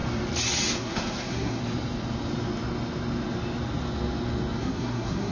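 One short spray of hairspray, a brief hiss about half a second in.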